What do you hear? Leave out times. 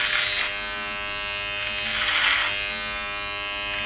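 Electric body trimmer with a comb guard buzzing steadily as it is stroked up through beard hair.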